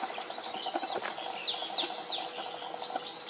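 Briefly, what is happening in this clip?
Several small songbirds singing and chirping at once, quick high trills and twitters overlapping throughout, with a few louder calls standing out. A faint steady low hum runs underneath.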